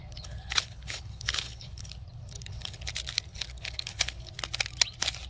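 A 3x3 plastic puzzle cube's layers being twisted quickly by hand: a string of short, irregular clicks and rasps, several a second.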